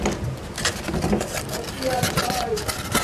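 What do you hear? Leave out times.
Cardboard packing pieces being handled and pulled apart by hand: a run of light scrapes, rustles and taps.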